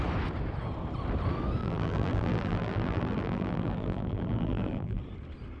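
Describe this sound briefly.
Traxxas RC truck driving on asphalt, heard from on board. Its motor and gears give a whine that rises in pitch again and again as it speeds up, over a constant rumble of tyres on the road and wind.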